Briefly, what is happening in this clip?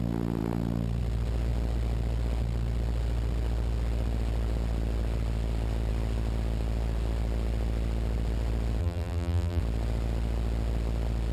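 Open-cockpit biplane in steady cruise: the piston engine and propeller drone evenly at a constant pitch, under heavy wind rush on the wing-mounted microphone.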